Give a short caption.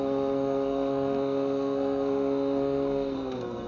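BMW K1200R Sport's inline-four engine and exhaust running at a steady speed under way.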